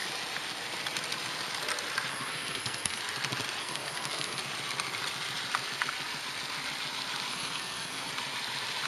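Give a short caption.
HO-scale model train running along the track.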